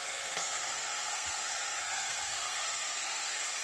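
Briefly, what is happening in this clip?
Electric power tool working into the wood of a barn door, running in long stretches with a few short pauses and changes of load. A steady hum runs underneath.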